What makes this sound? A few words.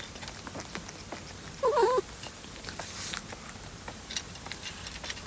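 kitten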